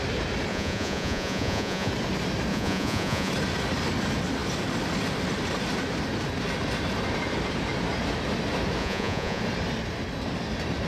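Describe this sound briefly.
Union Pacific freight train approaching and passing.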